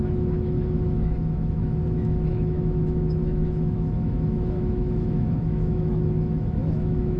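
Steady cabin noise inside an Airbus A319 taxiing with its engines at idle: a constant rumble with a steady hum running through it.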